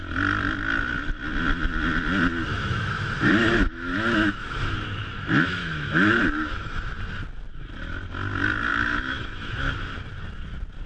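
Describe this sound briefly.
Motocross bike engine revving hard and rising in pitch again and again as it pulls through the gears, with the throttle shut off briefly several times, over a steady rush of wind noise.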